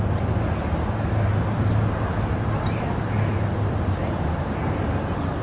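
Steady outdoor background: a low hum under an even wash of noise, with a few faint, short high chirps about one and a half and two and a half seconds in.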